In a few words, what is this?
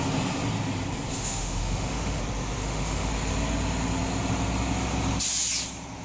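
truck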